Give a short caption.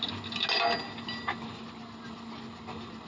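A few sharp metallic clinks and knocks.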